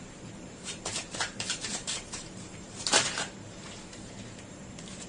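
Tarot cards being handled and laid out: a run of quick card flicks and snaps as the deck is worked and cards are placed down, the loudest snap about three seconds in.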